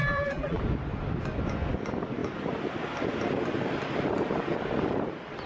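A woman's excited high-pitched squeal, held on one pitch and cut off about half a second in, followed by wind buffeting the microphone.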